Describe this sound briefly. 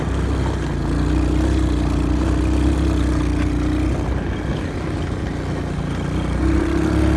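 Four-wheeler (ATV) engine running while it is ridden across grass, its note rising and falling with the throttle.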